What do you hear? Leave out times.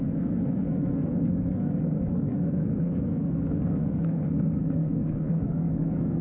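Santa Cruz mountain bike rolling fast on pavement: its tyres make a steady humming rumble.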